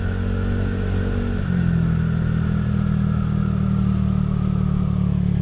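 Motor scooter engine running steadily while being ridden, heard close up from the rider's position; its note shifts slightly about one and a half seconds in.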